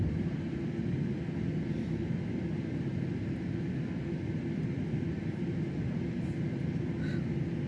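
Cabin noise of a Boeing 747-8 taxiing, heard from inside near the wing: a steady low rumble with a constant hum from the engines at taxi power and the rolling aircraft.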